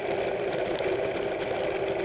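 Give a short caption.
Mountain bike in motion: a steady mechanical buzz that slowly grows louder as speed builds, with scattered clicks and rattles.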